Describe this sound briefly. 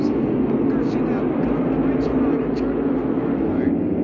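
A pack of modified race cars running together on an oval track, their engines droning steadily at racing speed.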